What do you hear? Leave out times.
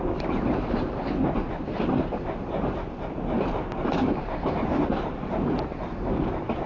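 A train running along the line, a steady rumbling noise with irregular clacks of the wheels on the track.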